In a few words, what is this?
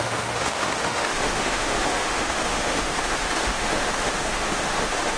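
rain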